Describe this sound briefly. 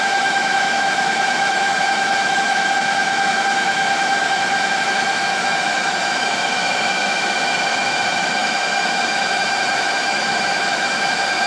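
Cooling fans of a rack-mounted SGI ISS-3500 storage server running steadily: an even rush of air with a steady whine of several high tones over it.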